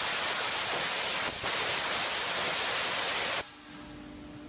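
Compressed-air blow gun blasting a loud, steady hiss, with a short dip about one and a half seconds in. The blast cuts off about three and a half seconds in, leaving a quieter steady hum.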